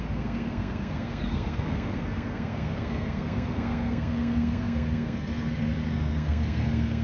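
Street traffic: a nearby motor vehicle's engine running steadily. Its hum stands out in the second half, and a deeper rumble builds near the end.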